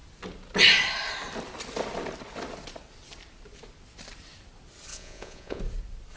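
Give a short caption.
A person's audible breaths and sighs, four short ones.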